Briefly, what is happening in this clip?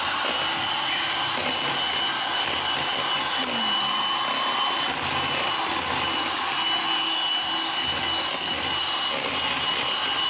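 Electric hand mixer running steadily, its beaters churning thick cupcake batter. The motor's whine climbs as it starts, holds level.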